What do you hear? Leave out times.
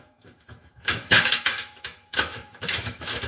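Wrench tightening the hinge nuts on an aluminum-and-steel folding loading ramp: runs of quick metal clicks and clinks as the wrench works the nut against the frame.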